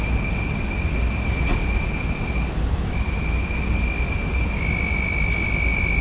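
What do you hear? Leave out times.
Crickets trilling: long, steady high-pitched trills broken by short pauses.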